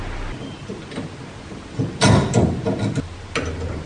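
Knocks and clicks of metal parts and hardware being handled during workshop assembly. The loudest is a short clatter about two seconds in, followed by a few softer ticks and knocks.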